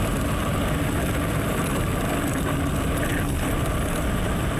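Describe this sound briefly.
Steady wind rumble on the camera microphone while riding a bicycle, with a faint, even hum underneath and no breaks.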